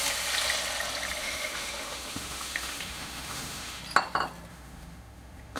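Sautéed vegetables in a hot pan sizzling as vegetable stock goes in, the hiss fading over a few seconds as the liquid settles. Then a spatula stirring the soup knocks against the pot twice, with one more knock near the end.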